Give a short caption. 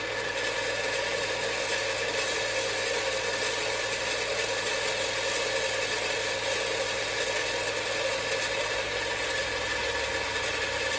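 Parkside bench grinder with belt sander switched on.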